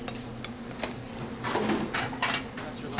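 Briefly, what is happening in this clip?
Busy restaurant kitchen during service.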